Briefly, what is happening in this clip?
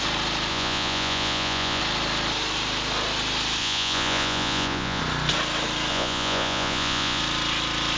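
A pressure washer running steadily, its humming pitch shifting now and then, with the hiss of the jet spraying water onto a car's body.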